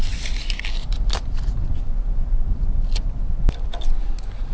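Wind buffeting the microphone as a steady low rumble. Blue painter's tape is pulled off its roll with a rasping rip from about half a second to just over half a second in, and a few sharp clicks come as it is pressed onto the metal flashing.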